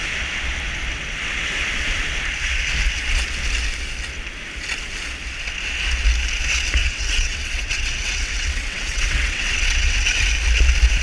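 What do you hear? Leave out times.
Skis sliding and carving on groomed snow: a scraping hiss that swells and fades with each turn.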